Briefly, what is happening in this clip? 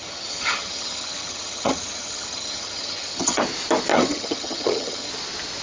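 A small gas soldering iron being lit: a faint steady gas hiss, with a handful of sharp clicks from the ignition attempts. It has not yet caught.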